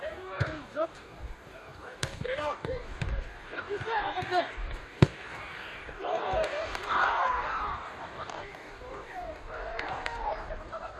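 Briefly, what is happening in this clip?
Football being kicked during play on an artificial-turf pitch, with scattered distant shouts from players.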